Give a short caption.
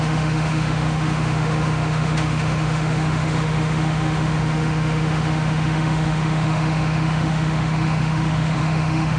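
Cast-iron Kohler K341 single-cylinder engine of a 1973 Allis Chalmers 416 garden tractor running steadily at a constant speed, driving the composter attachment.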